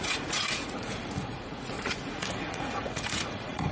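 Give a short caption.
Cutlery cutting up pieces of grilled steak.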